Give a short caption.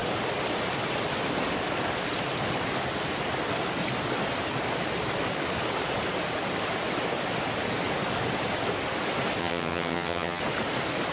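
Shallow rocky stream rushing and splashing over boulders, a steady, even rush of water.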